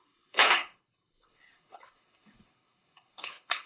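A tarot deck being shuffled by hand: a few short card swishes, the loudest about half a second in and two quick ones near the end.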